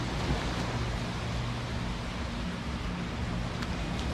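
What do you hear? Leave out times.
Small waves washing in over a sandy beach in a steady rush, with wind buffeting the microphone in a low rumble.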